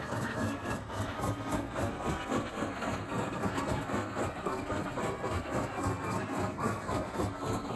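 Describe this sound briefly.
Jaw crusher running and crushing river stones: a constant dense crunching and cracking of rock over a steady machine hum.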